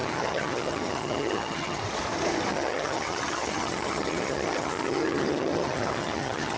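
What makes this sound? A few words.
skateboard wheels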